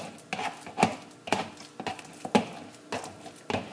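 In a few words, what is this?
potato masher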